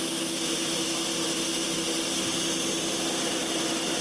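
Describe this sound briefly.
Friction riveting machine's spindle running at high speed, spinning a metal rivet pressed into a polymer plate: a steady mechanical whine over a hum.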